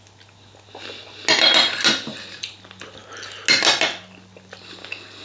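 Metal spoon clinking and scraping against a bowl of food, in two short bursts about two seconds apart.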